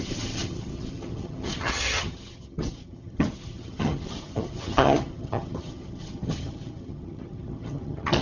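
Plastic meat packaging and paper rustling and crinkling as a package of pork chops is opened and handled. It comes in bursts, the longest about two seconds in, with a few short sharp knocks and clicks of things set down on the table, the loudest about five seconds in.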